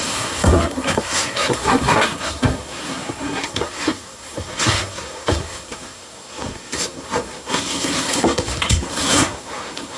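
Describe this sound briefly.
Household handling noise: a quilt rustling as it is moved and spread out, with scattered knocks and thumps of things being shifted about.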